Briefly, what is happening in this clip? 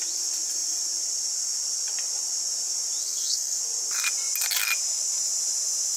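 Steady high-pitched drone of insects, with scattered clicks and taps from a knife on a wooden cutting board and a metal spoon against a bowl as raw beef is cut and mixed.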